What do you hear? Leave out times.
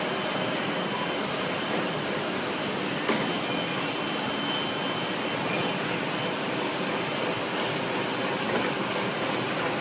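Automatic band saw log-cutting machine for toilet paper rolls running.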